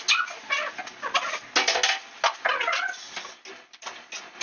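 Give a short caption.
Kitchen clatter.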